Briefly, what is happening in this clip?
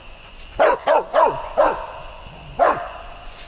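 Mullens feist dog barking at a tree, in quick bursts of two to five sharp barks with short pauses between: a squirrel dog barking treed on a raccoon. A steady high drone runs underneath.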